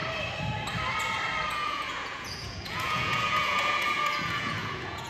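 Basketball sneakers squeaking on a hardwood court in short, sliding chirps, over the thuds of the ball bouncing and players' feet, echoing in a large gym.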